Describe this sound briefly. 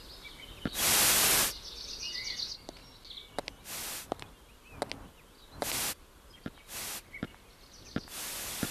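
Outdoor ambience with birds chirping faintly, broken by four loud bursts of hiss-like noise.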